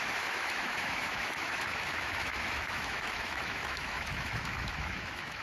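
Stadium crowd applauding, a dense patter of clapping that thins out and fades over the last couple of seconds.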